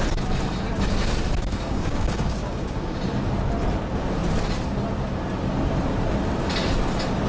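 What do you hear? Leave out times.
Interior sound of an RTS city bus underway: the diesel drivetrain hums.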